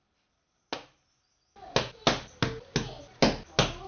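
A single sharp knock, then a quick run of about seven loud, sharp chopping knocks on a hard worktop as the bun dough is cut into pieces.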